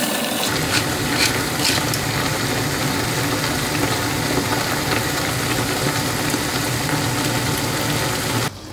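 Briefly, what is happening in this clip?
Shrimp and mushrooms in cream sauce sizzling in a frying pan while being stirred, with several louder surges of sizzling.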